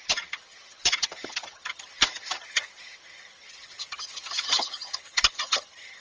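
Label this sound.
handling clatter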